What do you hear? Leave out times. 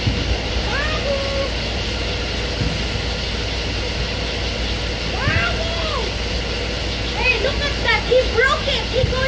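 Voices of people and children calling at a distance, over a steady high background hum and a few sharp clicks.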